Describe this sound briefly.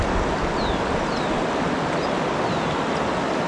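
Steady rush of a shallow river flowing over a rocky bed.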